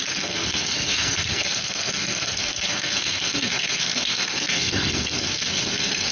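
Steady rain falling on concrete steps and puddled ground, an even hiss of drops throughout.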